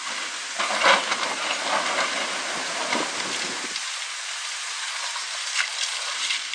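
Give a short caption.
Concrete wall crunching and cracking in the hydraulic crusher jaws of a Caterpillar 345C L long-reach excavator, with broken rubble falling and the steady hiss of a dust-suppression water spray.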